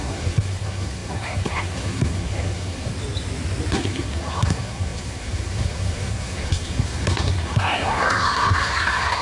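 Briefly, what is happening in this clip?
Volleyball being hit back and forth by players' forearms and hands.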